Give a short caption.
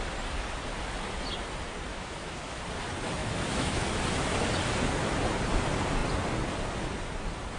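Steady wash of sea water and wind around a small open fishing boat.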